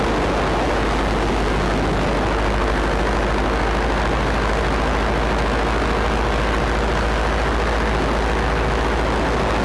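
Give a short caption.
Paramotor engine and propeller running steadily at cruise, close behind the microphone, with heavy wind rumble on the microphone.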